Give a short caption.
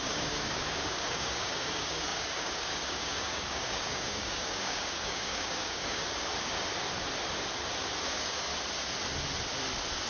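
Water cascading over a concrete waterfall wall and churning through a water-ride rapids channel: a steady, loud rush of falling water.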